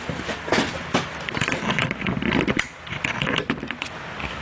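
A quick irregular string of light clicks and knocks, densest in the middle of the stretch: small objects being handled and clattering.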